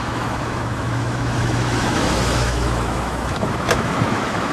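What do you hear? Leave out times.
Rumbling wind and movement noise on a body-worn action camera as the wearer runs downhill.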